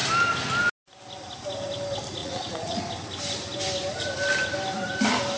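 Birds calling in the trees: a few short, high, arched chirps, then a brief dropout about a second in, then repeated short low cooing notes mixed with higher chirps. A single sharp knock comes near the end.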